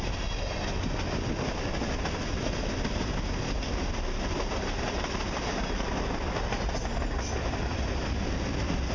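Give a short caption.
Freight cars (boxcars and covered hoppers) of a manifest train rolling past: the steady noise of steel wheels on the rails, with a few faint clicks.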